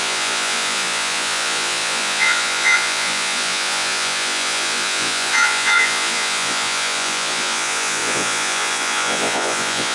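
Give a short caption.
Siemens S70 streetcar approaching and passing through a city intersection over steady street traffic noise.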